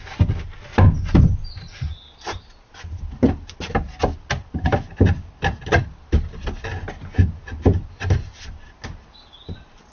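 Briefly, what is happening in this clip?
A camper van's wooden sofa base being pulled out and its foam cushions laid flat to make a bed.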